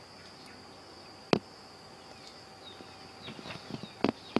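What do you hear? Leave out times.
Steady high-pitched drone of insects, with scattered sharp clicks and quick rattling runs of ticks over it.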